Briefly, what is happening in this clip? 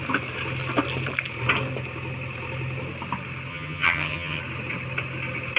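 JCB 3DX backhoe loader's diesel engine running steadily while its bucket digs and shifts loose rocks, with scattered knocks of stone on stone.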